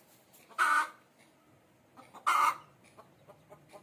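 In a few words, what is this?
chicken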